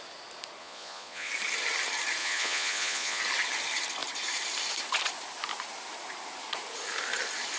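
Water splashing and sloshing at the bank's edge as a small hooked roach is drawn in at the surface, with a few sharp clicks of handling.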